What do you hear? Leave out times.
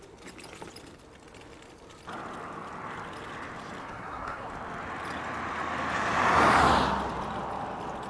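A car driving past on the road.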